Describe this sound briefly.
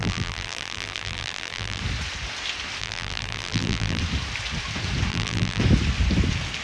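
Steady heavy rain falling on leaves and a slate roof.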